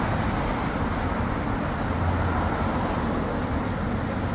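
Steady city street traffic: cars driving along a wide avenue, a continuous low rumble of engines and tyres that swells a little about halfway through.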